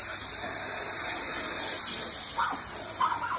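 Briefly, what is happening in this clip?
Garden hose with a spray nozzle spraying water onto a kennel's wooden floor, washing away dog waste. The steady hiss stops briefly several times as the spray is let off and started again.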